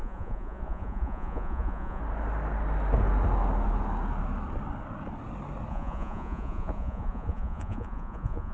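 A car driving past on the road, its noise swelling to a peak about halfway through and then fading, over a steady low rumble.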